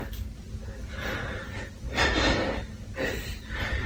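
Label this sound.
breathing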